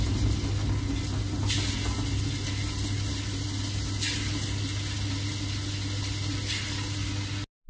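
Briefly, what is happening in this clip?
Electric tabletop wet grinder running with a steady motor hum while soaked rice and urad dal are added to its drum.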